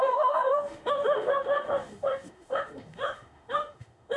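A dog barking: two drawn-out, pitched barks of about a second each, then a run of five short barks about two a second that grow fainter.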